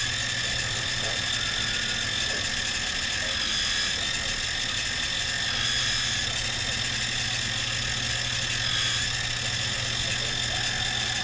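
CNC-converted benchtop milling machine running as it peck-drills holes in a metal part: a steady machine whine with several held tones and no pauses.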